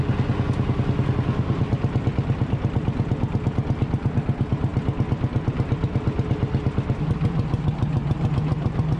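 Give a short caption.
Ursus C45 tractor's single-cylinder two-stroke hot-bulb engine running steadily under way, a rapid even beat of firing strokes, heard from the driver's seat.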